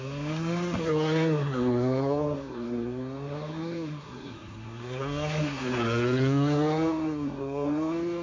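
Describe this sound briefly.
A car spinning donuts: the engine's pitch wobbles rapidly up and down as the throttle is worked, and the tyres squeal.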